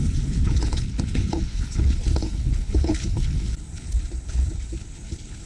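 Mountain bike riding down a rough singletrack, heard from a camera mounted on the rider or bike: a heavy rumble of tyres and frame over roots and rocks, with sharp clattering knocks, easing off about three and a half seconds in.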